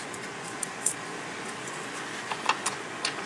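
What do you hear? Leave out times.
Scattered small clicks and taps of bolts, washers and nuts being handled and fitted by hand into a UTV door bracket, over a steady background hum.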